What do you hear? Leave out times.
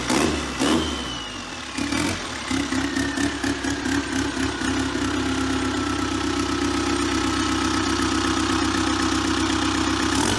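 Modified four-cylinder turbo-diesel engine running on a stand, idling steadily.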